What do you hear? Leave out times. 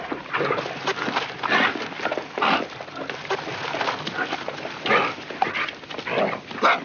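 Several dogs barking and snarling in a scuffle, with a rapid, irregular run of short calls and yelps.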